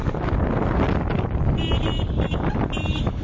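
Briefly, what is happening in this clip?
Wind rushing over the microphone of a moving motorcycle, a steady gusty roar over the engine and tyre noise on the road.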